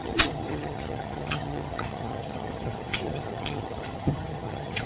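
Sparse soft clicks and taps of eating sticky rice by hand: fingers working rice out of a plastic bag and dipping it into a bowl of chili paste, with a low soft thump about four seconds in.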